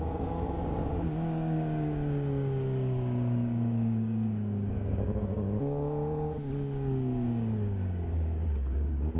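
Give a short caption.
Kawasaki ZX-10R's inline-four engine under way on the open road, its pitch climbing and falling as the rider accelerates and eases off.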